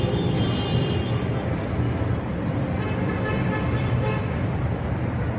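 Busy city street traffic: vehicles running and passing, with several held tones sounding over the traffic noise.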